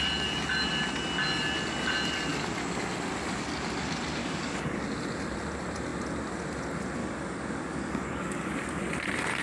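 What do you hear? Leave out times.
LIRR diesel push-pull commuter train, a C3 bilevel cab car leading and a DE30AC locomotive at the rear, pulling into the station and stopping.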